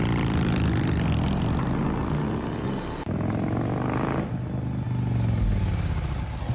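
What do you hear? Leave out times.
BMW F800 motorcycle's parallel-twin engine accelerating, its pitch climbing as it pulls away.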